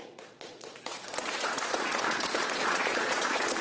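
Audience applause after a piano piece: a few scattered claps start it, and about a second in it swells into steady, full applause.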